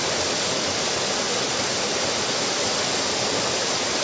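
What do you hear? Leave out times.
Small waterfall pouring over a stone ledge into a pool: a steady, even splashing rush of falling water.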